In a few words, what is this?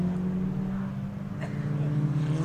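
race car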